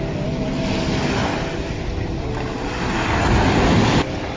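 Small waves breaking and washing onto a sandy beach, with wind on the microphone. The noise swells about three seconds in and stops abruptly just after four seconds.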